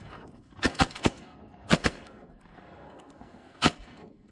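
Shotguns firing at ducks in flight: about seven sharp shots from several guns. One comes at once, a quick volley follows over the next two seconds, and a last shot comes near the end.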